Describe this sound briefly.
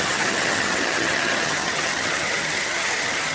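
Angle grinder with a cut-off disc slicing through the sheet-metal hood of a Nissan 200SX.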